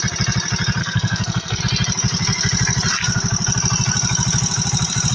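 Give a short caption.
A small engine idling steadily, a fast, even putter that runs on without change, with a couple of faint clicks.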